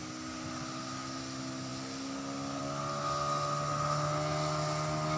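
Motorboat engine running as a speedboat passes, with a steady hum that grows louder about two and a half seconds in.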